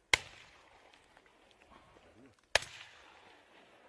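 Two shotgun shots about two and a half seconds apart, each a sharp crack with a short echoing tail.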